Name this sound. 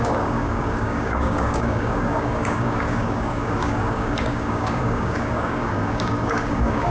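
keyboard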